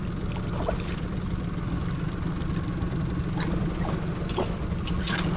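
Small outboard motor running steadily at trolling speed, a low even hum. A few short splashes and clicks come over it as a landlocked salmon thrashes at the surface behind the boat and is netted.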